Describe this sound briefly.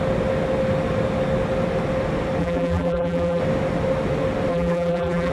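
Two ÖBB class 2070 diesel shunting locomotives running in the station yard: a steady drone with one constant tone over an even hiss.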